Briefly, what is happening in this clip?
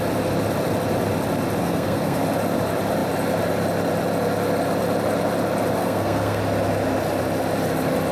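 Yamaha MT-07's parallel-twin engine running at a steady cruise, its pitch hardly changing, over a constant rush of road and wind noise.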